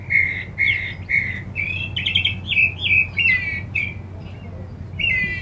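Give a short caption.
Mockingbird singing.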